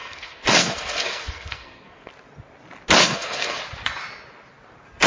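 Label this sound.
rifle shot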